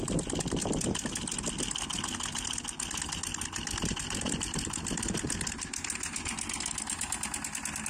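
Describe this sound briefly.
An engine running steadily with a fast, even firing beat.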